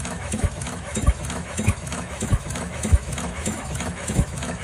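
Automatic mask ear-loop welding machine running, with a steady hum and a regular mechanical knock about every 0.6 seconds.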